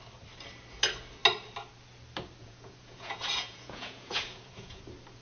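Light metallic clicks and knocks from a BCM KMR Alpha 15-inch handguard rail being shifted by hand on an AR-15 upper while it is lined up with the index plate. There are about five short knocks and one longer scrape a little past halfway.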